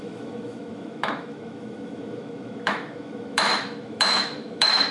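Hammer blows on the threaded end of a John Deere 350B final drive's bottom shaft, driving the still-tight shaft out of its bearings: five metal-on-metal strikes, a light one about a second in, then four coming faster near the end, the last three loudest with a short metallic ring.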